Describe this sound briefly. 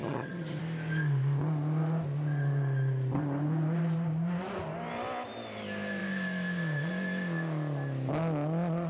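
BMW M3 E30 Group A rally car's S14 four-cylinder engine running hard, its pitch rising and falling again and again as it revs up, shifts and comes off the throttle.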